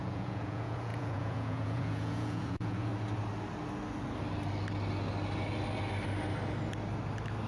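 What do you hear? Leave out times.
1991 Chevrolet S10 pickup's engine idling steadily, with wind noise on the microphone and a few sharp knocks.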